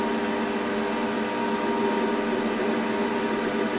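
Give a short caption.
Optimum D180x300 mini lathe running with its spindle turning: a steady motor whine made of several tones.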